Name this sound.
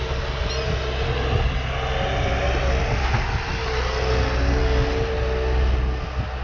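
truck engine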